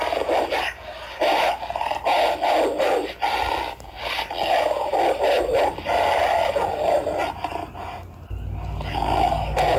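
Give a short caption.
Canine snarling and growling in repeated rough bursts, the sound of a dog fight.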